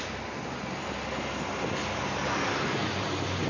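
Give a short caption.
Diesel engine of a roll-off truck hauling a steel dumpster container, driving past and pulling away.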